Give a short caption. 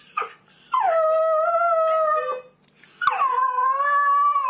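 Border terrier howling in a run of long, drawn-out calls. First come thin, high-pitched whining calls.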